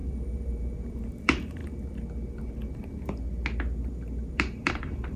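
Handling noise: a handful of sharp, scattered clicks and taps, the loudest about a second in, over a low steady hum.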